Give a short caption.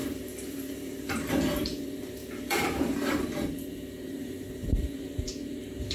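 Tap water splashing in short bouts, as when rinsing something at a sink.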